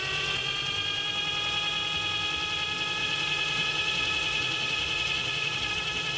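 Battery-powered toy hand mixer's small motor whirring as its beaters spin in cookie dough. The pitch rises briefly as it spins up, holds steady, then cuts off just before the end.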